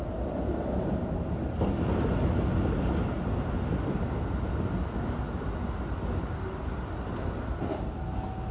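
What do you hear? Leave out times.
Keikyu 1000-series electric train with Toshiba IGBT-VVVF traction running along the line, heard from inside the car: a steady rumble of wheels on rail.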